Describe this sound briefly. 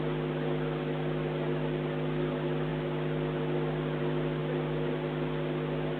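Steady electrical mains hum: an unchanging buzz of several fixed tones over a faint hiss, with no game sound or crowd audible.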